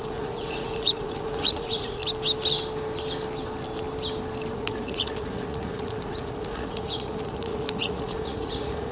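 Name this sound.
birds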